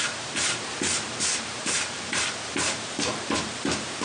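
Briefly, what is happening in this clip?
Cloth rag wiping thinned shellac onto a wood-veneer cabinet top.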